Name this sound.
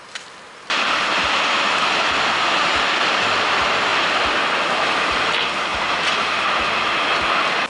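train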